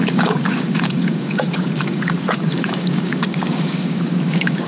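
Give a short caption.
Steady low rushing of water and wind around a fishing kayak, with scattered small clicks and taps of gear being handled on board.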